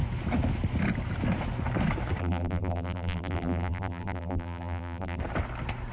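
Hoofbeats of horses galloping, a dense irregular patter of knocks that thins out near the end, over the steady low hum and hiss of an old film soundtrack.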